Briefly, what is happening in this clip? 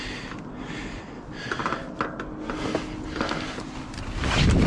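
Mountain bike riding down a dirt trail: scattered clicks and rattles from the bike over the ground.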